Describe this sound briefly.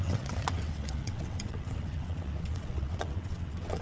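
Electrical tape being pulled off the roll and wrapped around wiring, with scattered small clicks and rustles of wires being handled, over a steady low hum.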